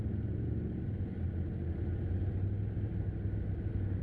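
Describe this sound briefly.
ATV engine, a Yamaha Grizzly 700's single-cylinder four-stroke, running on the move with its note rising and falling as the throttle is worked.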